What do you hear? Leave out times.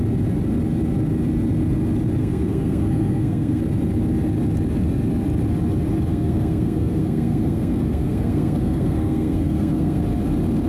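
Boeing 737-800's CFM56 jet engines and cabin noise heard from inside the cabin while taxiing: a loud, steady rumble.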